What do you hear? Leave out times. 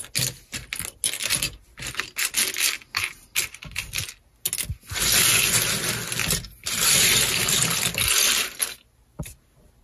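Irregular handling noises, a run of clicks, clatters and rustles, of LEGO sets and their packaging being moved about.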